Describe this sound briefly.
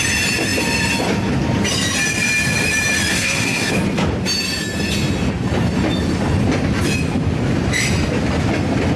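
Freight cars rolling slowly past behind a Norfolk Southern GP38-2 switcher, over a steady low rumble. Their steel wheels squeal on and off against the rail many times.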